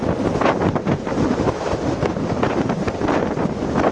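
Gusty wind buffeting the microphone, an uneven rushing that swells and drops every fraction of a second.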